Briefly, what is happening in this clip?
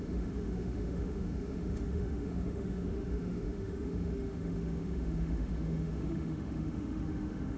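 Boeing 737-800's CFM56-7B turbofan engines running at idle thrust during taxi, heard inside the cabin as a steady hum with a few engine tones.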